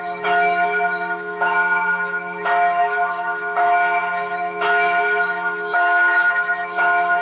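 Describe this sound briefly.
Several church bells of the Benediktbeuern abbey church ringing together in a peal.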